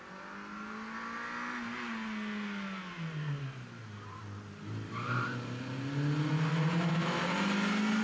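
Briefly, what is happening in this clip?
Renault Clio rally car driven hard on tarmac: the engine revs rise and fall through gear changes and lifts.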